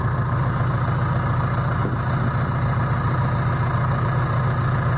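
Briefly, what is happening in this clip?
John Deere 310E backhoe's four-cylinder diesel engine idling steadily.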